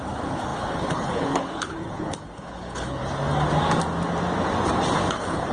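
Steady background noise with a low motor-like hum that swells about halfway through. A few light clicks and scrapes come from a knife tucking adhesive vinyl under the refrigerator's edge.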